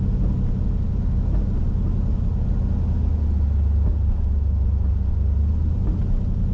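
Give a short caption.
Turbocharged 408 cubic-inch LS V8 in a 1980 Ford Thunderbird running at low speed while the car is driven, heard from inside the cabin.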